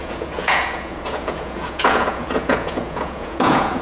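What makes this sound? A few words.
plastic trim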